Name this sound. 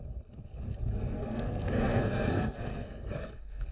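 water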